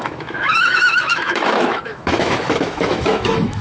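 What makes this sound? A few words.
talking toy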